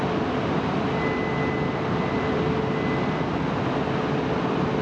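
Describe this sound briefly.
E4 series double-decker Shinkansen pulling away from a station: a steady, dense running noise with a held hum.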